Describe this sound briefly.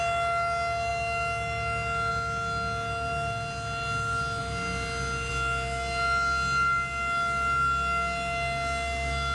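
Federal Signal 2001-DC rotating outdoor warning siren sounding a test.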